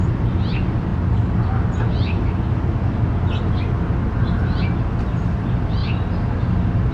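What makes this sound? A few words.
bird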